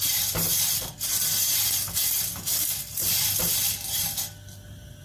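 Dry, unoiled popcorn kernels rattling and scraping faintly in a stainless steel pan as a silicone spatula stirs them, dry-toasting the kernels over the heat before the oil goes in. The stirring stops about four and a half seconds in.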